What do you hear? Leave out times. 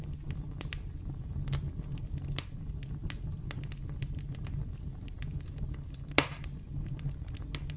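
Campfire crackling: a steady scatter of small snaps and pops over a low steady rumble.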